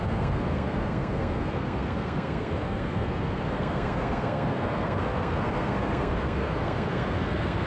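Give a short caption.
Ocean surf breaking and washing around rocks below a sea cliff.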